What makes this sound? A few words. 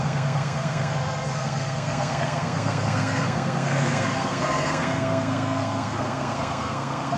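engine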